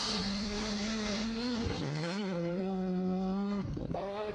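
Rally car engine running hard at high revs on a gravel stage, steady with brief dips in revs about one and a half and three and a half seconds in.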